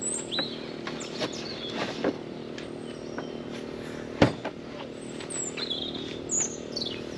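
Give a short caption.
Small birds chirping over a steady low mechanical hum, with a few sharp clicks and knocks.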